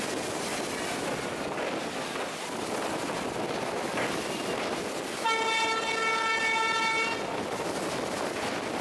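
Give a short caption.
Indian passenger train running, heard from an open carriage window: a steady rumble of the coaches on the rails.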